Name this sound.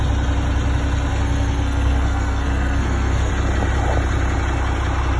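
truck engine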